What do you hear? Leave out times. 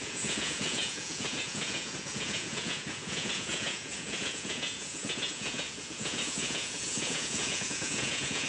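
Heavy freight train of loaded open-top gondola wagons rolling past close by: a steady loud rush of steel wheels on rail with a constant run of clicks as the wheels cross rail joints.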